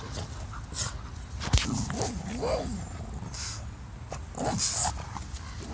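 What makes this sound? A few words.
dog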